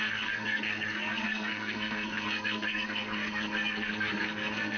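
Vacuum pump running steadily, pulling a vacuum on a desiccator chamber to degas liquid silicone. It makes a steady hum under a busy, rapid crackling noise.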